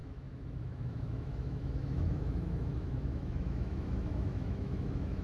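A steady low rumble with no distinct events; no spoon or glass clinks stand out.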